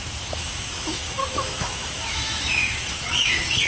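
A bird calling outdoors: a quick run of short, falling chirps in the second half, over a faint steady hiss from eggs frying in shallow oil in a pan.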